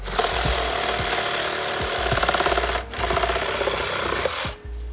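Handheld power saw cutting into a dead tree trunk, running hard in two stretches with a brief stop about three seconds in.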